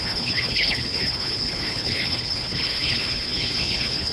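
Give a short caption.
A steady high-pitched drone of insects, cicadas or crickets.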